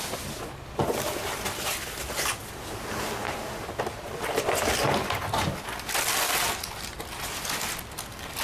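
Paper wrapping rustling and crinkling in irregular bursts as a gift box is opened and its contents are lifted out. The rustling is loudest about six to seven seconds in.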